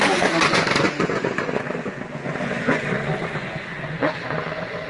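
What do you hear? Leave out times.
Race car at full throttle up a hill-climb finish straight, its engine note rising as it nears.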